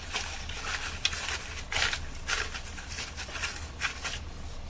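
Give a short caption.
Pumice stones in a mesh net bag crunching and rustling as a hand presses and spreads them over the bottom of a flower pot, with irregular light clicks and scrapes.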